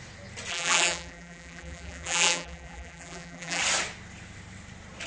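Four hissing strokes, about one every second and a half, each about half a second long, swelling and then stopping.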